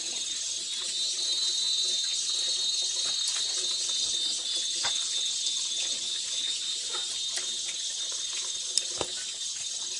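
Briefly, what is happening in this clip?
Insects calling in a high, steady chorus with a fast, even pulse.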